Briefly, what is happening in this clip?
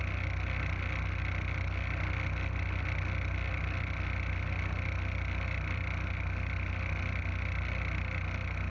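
A small boat's motor running steadily under way, a constant low drone with the hiss of water churned up in the wake.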